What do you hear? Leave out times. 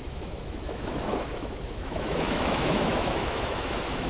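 Small waves washing onto a pebbly beach.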